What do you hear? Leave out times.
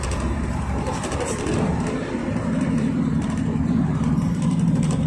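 Inside the cabin of a GAZelle Next minibus on the move: its Cummins 2.8-litre four-cylinder turbodiesel pulls with an engine hum that swells and fades as the driver works the throttle and manual gearbox, over steady road and tyre noise.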